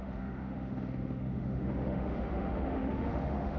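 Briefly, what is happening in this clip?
A helicopter flying at a distance, running steadily: a low hum with a fast, fine rotor flutter.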